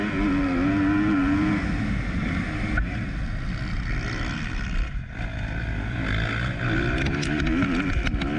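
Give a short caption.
Motocross bike engine heard from on board under hard riding, revving up and falling back again and again through corners and jumps.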